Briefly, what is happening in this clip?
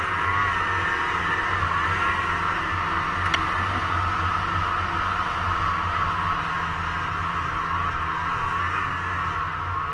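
Snowmobile engine running under way through the snow, mostly steady.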